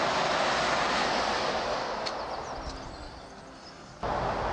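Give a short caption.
Road traffic on a dual carriageway.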